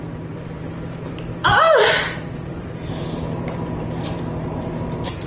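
A woman's short pained vocal cry, rising then falling in pitch, about two seconds in, as the spicy noodles burn her mouth. After it come soft slurps and sucked-in breaths as she eats noodles from the bowl.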